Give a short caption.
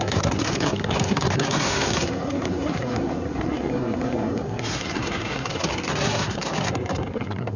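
Motorcycle engine running on the move, with heavy wind rush for the first part.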